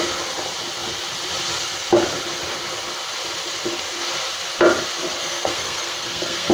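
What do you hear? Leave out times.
Wooden spatula stirring cauliflower florets in a metal pot: irregular knocks and scrapes against the pot, several with a brief metallic ring, over a faint sizzle of oil.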